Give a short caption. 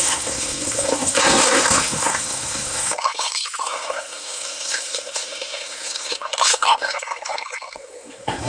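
Kitchen tap running into a plastic bowl in a stainless-steel sink while garlic chives are swished and rinsed by hand.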